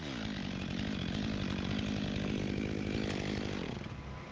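Stihl two-stroke chainsaw at full throttle cutting through a thick magnolia trunk. The engine pitch dips and climbs back right at the start, runs steadily, then eases off near the end.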